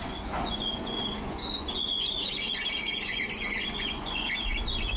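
Volvo EC210B hydraulic excavator working at a derailed steel freight wagon: high, wavering metallic squealing over the low rumble of its diesel engine.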